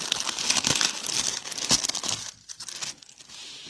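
Thin Bible paper rustling and crinkling as it is handled, dense for about two and a half seconds, then dying down to a faint rustle.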